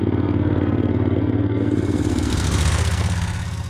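Moto Guzzi transverse V-twin motorcycle engine running steadily while riding at town speed, heard from the rider's seat. A rush of noise swells in the second half and fades toward the end.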